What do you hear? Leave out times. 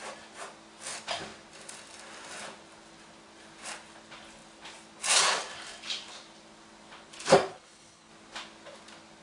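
Wooden spoon stirring and scraping stiff oatmeal cookie dough in a ceramic mixing bowl, with scattered scrapes and knocks against the bowl. A sharp knock.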